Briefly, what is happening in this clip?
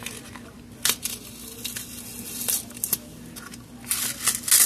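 Masking tape being peeled off a painted plastic scale model in short ripping pulls, with crinkling of the loose tape.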